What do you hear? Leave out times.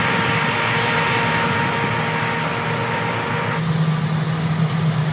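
John Deere T660 combine harvester running while it cuts grain: a steady engine hum under dense threshing and machine noise. The level and tone change abruptly several times.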